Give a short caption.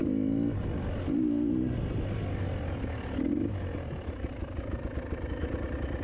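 GasGas EC 300 TPI two-stroke enduro motorcycle being ridden, its engine revving up and down with the throttle.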